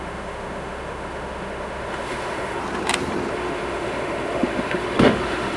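Steady low background noise, with a faint click about three seconds in and one sharp knock near the end.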